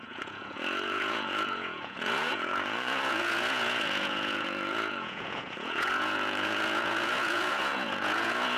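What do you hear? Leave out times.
Pit bike engine being ridden hard, its pitch rising and falling again and again as the throttle opens and closes through the corners and straights, with short knocks and rattles from the bike over the bumps.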